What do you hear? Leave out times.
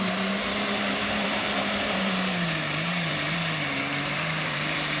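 Turbocharged Allis-Chalmers D21 diesel pulling tractor at full power during a pull.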